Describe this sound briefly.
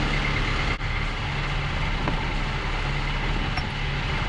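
Steady rush of wind and water aboard a sailboat under way, with a low steady hum beneath it and a few faint clicks.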